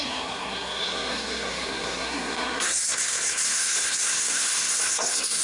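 Breville Barista Express steam wand being purged after steaming milk. A steady hum from the machine runs for about three and a half seconds, then breaks into a loud, steady hiss of steam that lasts to near the end.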